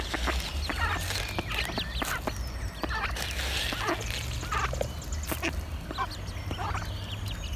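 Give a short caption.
Mallard hen and her ducklings feeding on scattered seed: quick clicks of bills pecking at the ground, with soft quacks and high duckling peeps scattered through.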